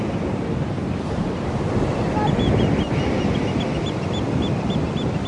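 Sea surf breaking and washing up on a beach, a steady rushing wash of water. From about halfway through, a run of short, high chirps repeats a few times a second over it.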